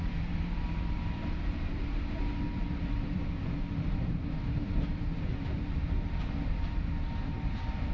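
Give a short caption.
A JR West 103 series electric train under way, heard from inside a motor car (MoHa 103): a continuous rumble of wheels on rail with a steady hum and several held tones from the running gear.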